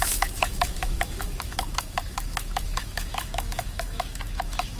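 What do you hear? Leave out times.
A metal spoon beating eggs in a porcelain bowl.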